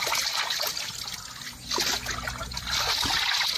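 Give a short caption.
Stream water sloshing and trickling as a gutted crocodile carcass is handled and rinsed by hand in a shallow creek, with irregular splashes and small clicks.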